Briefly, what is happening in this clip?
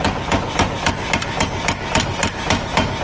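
Power hammer forging a red-hot steel cleaver blank.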